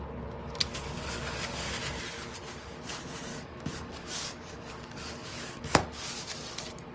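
A paintbrush and then a crumpled paper towel rub and rustle against a thin wooden star cutout, wiping brown paint back so it looks like stain. There are two sharp taps, a small one about half a second in and a louder one about five and a half seconds in.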